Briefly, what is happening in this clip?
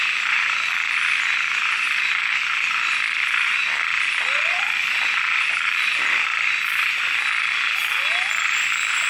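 Dense, steady night chorus of calling frogs in tropical rainforest.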